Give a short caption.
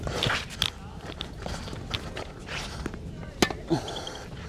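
Tennis rally on an outdoor hard court.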